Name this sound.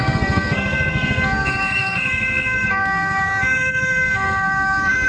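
ambulance siren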